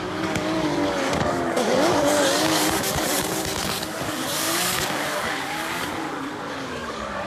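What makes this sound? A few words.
drift car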